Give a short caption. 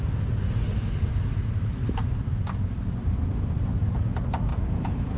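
Street traffic running steadily as a low rumble, with a few short clicks and knocks over it.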